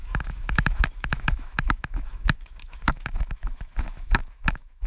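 Running footsteps on grass: quick, uneven thuds, three or four a second, over a low rumble.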